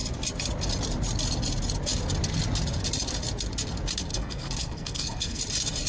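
Steel bicycle spokes clinking and rattling against one another and against the hub flange as they are threaded through the hub holes by hand: many light, irregular metallic clicks, with a steady low rumble underneath.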